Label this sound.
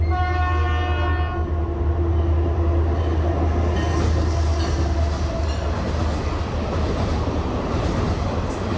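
train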